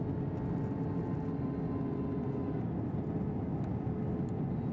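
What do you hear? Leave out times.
Steady roar of an Airbus A321-212 in flight, heard inside the cabin at a window seat, with the hum of its CFM56 engines.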